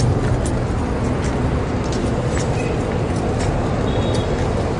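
Steady low rumble of a moving road vehicle, with scattered small clicks over it.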